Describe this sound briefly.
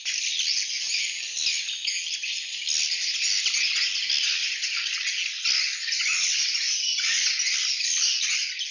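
Dense, continuous chorus of edible-nest swiftlet chirps and buzzing trills.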